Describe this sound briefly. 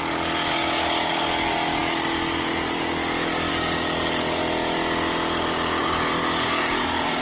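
Air compressor running steadily, a continuous machine hum holding several steady tones.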